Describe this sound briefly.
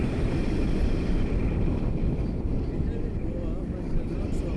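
Wind buffeting the camera's microphone in paraglider flight: a loud, steady rush with most of its weight low down, and a faint thin high tone that comes and goes.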